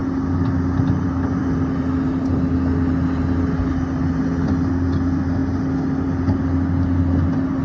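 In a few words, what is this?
engine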